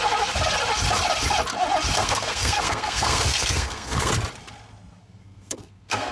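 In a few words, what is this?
car engine starter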